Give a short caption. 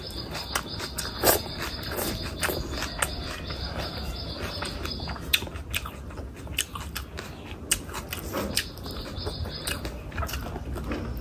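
Close-miked eating sounds: chewing, biting and wet mouth smacks, with many short clicks scattered irregularly throughout.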